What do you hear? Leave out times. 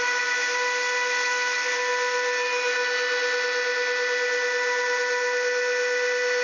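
Festool electric sander running steadily on 120-grit paper, sanding solid ash: a constant high whine with overtones, holding one pitch throughout.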